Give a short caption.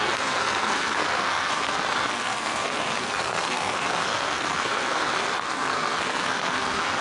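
Steady rain falling on a river's surface, an even, unbroken hiss.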